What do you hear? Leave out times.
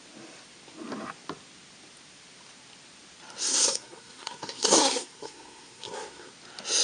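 Close-miked eating of instant cup noodles: a series of short slurps and chewing.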